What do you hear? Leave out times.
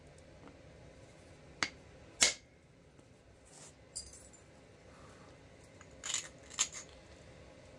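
Flint knapping: sharp, irregular clicks of an antler punch striking a flint piece as flakes are driven off, about a dozen strikes, some in quick pairs, with faint handling rustle between. The flint is very crumbly and powdery.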